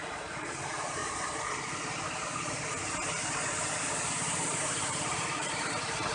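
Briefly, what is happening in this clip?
Coffee huller driven by a small petrol engine, running steadily while it hulls dry parchment coffee beans: a constant engine drone with an even hiss of beans and husks passing through the machine.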